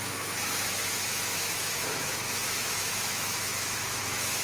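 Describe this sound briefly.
LD washing plant running: electric motors driving belts and a screw conveyor give a loud, steady machine drone with a low hum.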